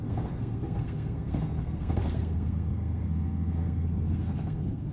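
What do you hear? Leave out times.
City bus engine heard from inside the cabin while the bus drives along, a low drone that shifts in pitch as it speeds up and eases off. Frequent rattles and knocks from the cabin run through it.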